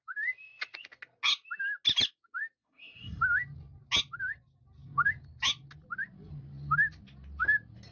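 Indian ringneck parakeet giving a run of short rising whistles, one or two a second, broken by brief sharp, shrill squawks.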